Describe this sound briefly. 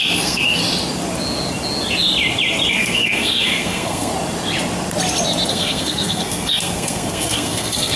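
A songbird chirping in two quick runs of short falling notes, over steady outdoor background noise.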